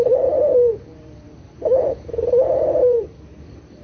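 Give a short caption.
White ringneck dove (puter) cooing over and over.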